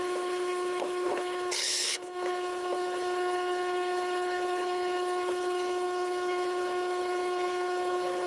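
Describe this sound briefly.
Cordless drill running a hole saw in reverse against a fiberglass tank wall.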